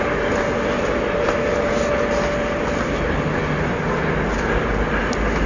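Steady background hum and low rumble, with a faint steady tone through the first half.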